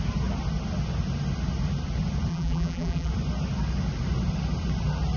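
Loud, steady low rumble of a Metra commuter train, with no distinct knocks or horn.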